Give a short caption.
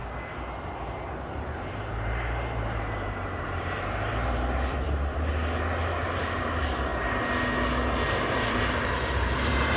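Airliner flying low past on its landing approach.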